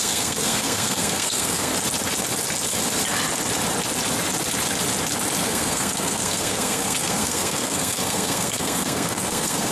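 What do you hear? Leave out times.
Steady rain falling on tent fabric, heard from inside the tent.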